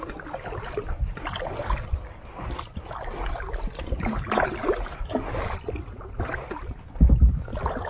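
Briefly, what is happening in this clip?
Small boat being paddled across a lake: irregular splashing strokes in the water.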